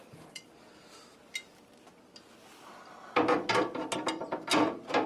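Steel drift cutter blade knocking and clicking against the snowblower's steel side panel as it is held up and lined up with the bolt holes. After a few faint taps, a quick run of sharp metal clicks comes about three seconds in.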